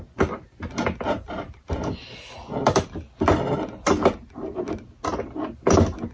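Ring light parts being handled and fitted together: a string of irregular clicks and knocks, with a few louder knocks in the second half.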